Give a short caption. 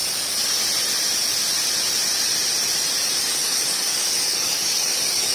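Multiblade block cutter's large diamond saw blades cutting through a stone block under water spray: a steady, high-pitched whine over the hiss of spray.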